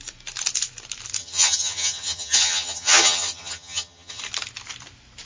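Foil trading-card pack wrapper crinkling and tearing as it is opened by hand, in short scratchy bursts, the loudest about three seconds in.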